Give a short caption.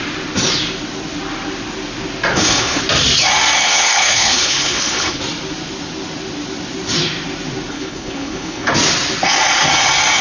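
Yama Seiki BM-850 vertical machining center working its automatic tool changer.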